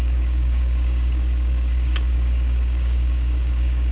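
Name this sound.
hum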